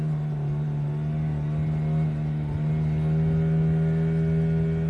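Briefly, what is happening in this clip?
Motorboat engine running steadily at speed.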